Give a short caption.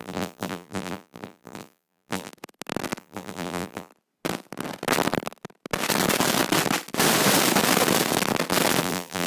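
Wind buffeting the phone's microphone, with crackling gusts that cut out abruptly to silence between them.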